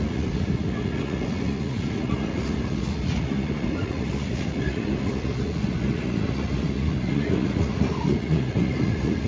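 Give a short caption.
Loaded grain hopper wagons rolling past on the rails: a steady low rumble of wheels with faint clicks over the rail joints.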